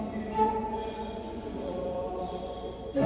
A Zoom Recording of the 17:00 pm daily chanting, at the Church of the Holy Sepulchre, Christian Quarter of the Old City, Jerusalem